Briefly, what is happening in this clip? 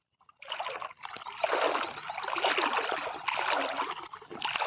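Water splashing and sloshing in irregular bursts as a man wades in knee-deep water, hauling in a fishing net.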